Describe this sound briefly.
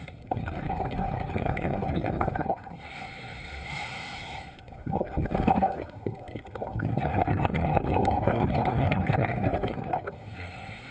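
Scuba diver breathing underwater through a regulator.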